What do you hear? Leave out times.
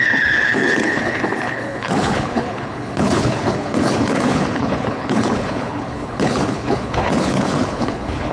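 Aerial fireworks display: a steady run of bangs and crackles as shells burst overhead.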